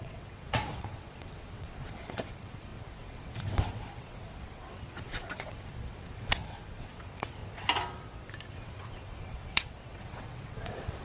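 Wood fire crackling in a stainless pop-up fire pit: irregular sharp snaps and pops every second or so, with a dull knock about three and a half seconds in.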